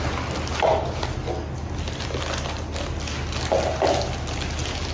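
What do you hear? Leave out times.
Unpacking a ring light from its padded carrying bag and plastic wrapping: a few short rustles and knocks.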